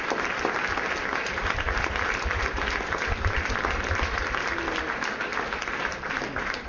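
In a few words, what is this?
audience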